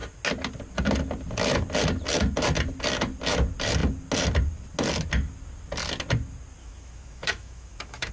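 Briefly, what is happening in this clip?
Ratchet wrench clicking in quick, uneven runs as the tail light's mounting nuts are run down snug.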